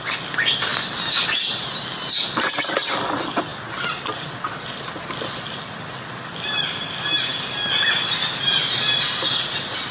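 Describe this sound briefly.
High-pitched animal calls.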